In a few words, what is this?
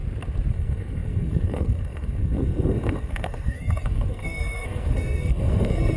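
variometer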